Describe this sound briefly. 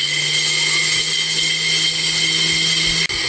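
Electric mixer grinder (mixie) with a steel jar running at full speed, grinding roasted flax seeds and makhana to a dry powder.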